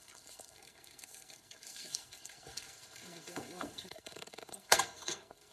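Wooden spoon stirring and working thick cornmeal cou-cou in a stainless steel pot, a quiet stirring and scraping. A single sharp knock comes about four and a half seconds in.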